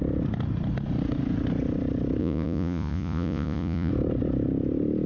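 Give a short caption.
Dirt bike engine running under throttle while riding a loose gravel trail.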